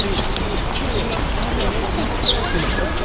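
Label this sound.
bird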